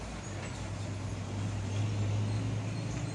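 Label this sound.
truck engine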